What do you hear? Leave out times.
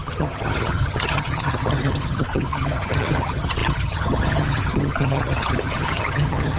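Paddling a small boat on a creek: water splashing and sloshing around the paddle and hull, with scattered light knocks and wind rumbling on the microphone.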